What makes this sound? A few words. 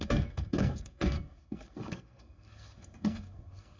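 hatchet hammering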